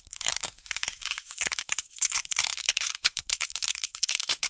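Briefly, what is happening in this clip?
Wide green hook-and-loop (Velcro) tape being pulled apart, a loud, crunchy crackling tear.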